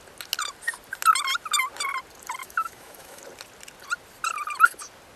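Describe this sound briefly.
Short bursts of hushed, high-pitched vocal sounds from two young women, stifled giggles and squeals, with quiet gaps between them.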